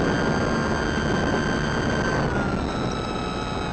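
Brushless electric motor and propeller of a Durafly Tundra RC plane, heard from the onboard camera, whining steadily over a rushing noise. About halfway through the whine starts sliding down in pitch and drops further near the end as the motor winds down and the propeller slows.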